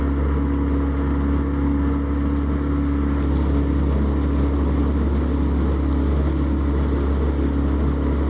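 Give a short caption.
A sailboat's engine running steadily while under way, a constant drone with a steady hum.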